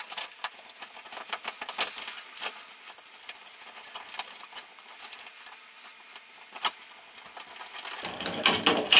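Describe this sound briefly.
Small metal clicks and ticks of a screwdriver working at a brass doorknob to release and pull the knob off.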